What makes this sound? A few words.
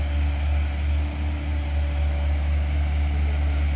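truck engine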